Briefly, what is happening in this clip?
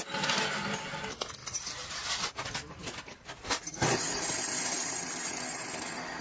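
Metalworking in a lock-and-key workshop: a quick run of sharp metallic clinks and taps on key and lock parts.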